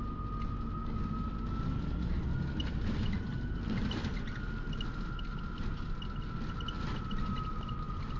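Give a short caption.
Ride noise inside a moving Paris RATP city bus: low rumble with a steady drivetrain whine that wavers slightly with speed.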